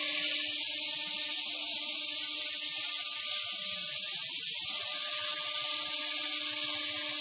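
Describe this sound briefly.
ShopBot CNC router spindle running with a steady high hiss as its bit cuts through pink foam board.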